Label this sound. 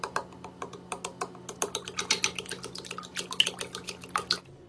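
egg cracking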